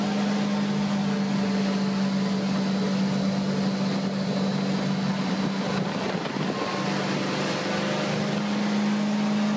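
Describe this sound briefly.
Airboat's engine and air propeller running steadily under way, a loud continuous drone with a strong low hum.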